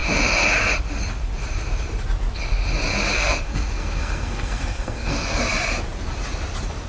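Sleeping dog snoring, three hissing snores about two and a half seconds apart.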